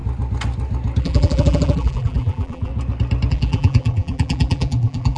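Royal Enfield Bullet's single-cylinder engine running at low speed with an even, quick thump while the bike is ridden through a tight, slow turn. It grows louder for a moment about a second in.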